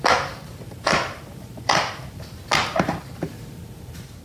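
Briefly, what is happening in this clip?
Silicone push-pop fidget toy having its bubbles pressed through.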